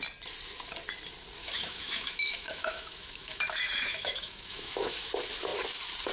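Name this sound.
frying pan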